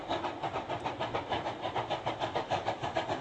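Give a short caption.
Two steam locomotives double-heading a passenger train and working hard, their exhaust beats coming in a rapid chatter and growing louder as the train approaches.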